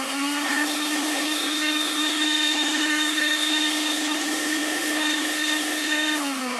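Wet-and-dry vac motor running in blower mode, blowing air through its hose into a 16-inch latex balloon: it spins up within about half a second to a steady whine with rushing air. About six seconds in, the pitch drops and wavers as the motor winds down.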